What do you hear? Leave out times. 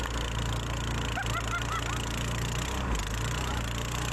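Wooden river boat's engine running steadily while under way, with a constant rush of wind and water over it.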